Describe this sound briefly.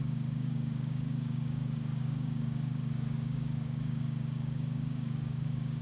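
A steady low hum runs throughout, with faint, short bird chirps scattered over it.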